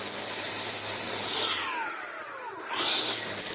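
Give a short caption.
Stihl FSA135R battery string trimmer running at speed, its line hissing through tall weeds.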